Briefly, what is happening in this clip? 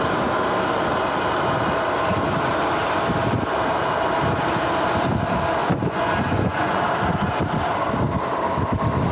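Electric dirt bike cruising on pavement: a steady motor whine with the chain drive running, over tyre rumble and wind on the microphone. The chain sounds a bit rough, in the rider's words, as if due for maintenance.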